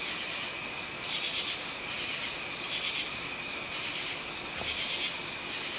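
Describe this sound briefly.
Night insect chorus: a steady high-pitched trill.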